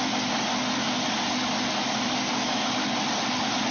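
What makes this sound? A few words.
boat engine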